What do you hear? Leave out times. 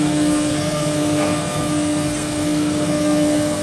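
Four-spindle CNC router cutting MDF panels with dust extraction running: a steady machine whir carrying a strong held tone.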